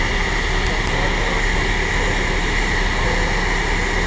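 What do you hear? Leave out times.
Nickel Plate Road 765, a 2-8-4 Berkshire steam locomotive, standing and blowing off its built-up excess steam in a loud, steady hiss, letting the boiler cool down.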